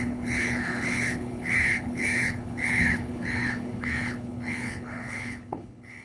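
Crow cawing over and over, about two caws a second, growing fainter near the end.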